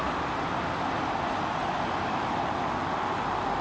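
Steady street traffic noise, a continuous haze of car engines and tyres with no single vehicle standing out.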